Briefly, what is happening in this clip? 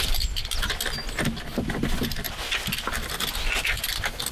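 Wheel bolts being threaded in and run down with a 17 mm socket wrench: a string of metallic clicks and scrapes.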